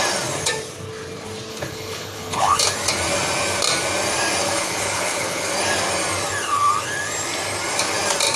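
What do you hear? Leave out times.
Electric hand mixer beating a hard frozen ice cream base in a steel pot. Its motor whine wavers in pitch as the beaters labour through the frozen mass, with occasional sharp knocks.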